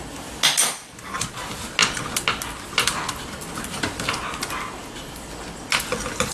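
Sharp metallic clicks and light clattering in a few short clusters, from hands and wire knocking against a stainless-steel light tray lined with LED strips while it is being wired.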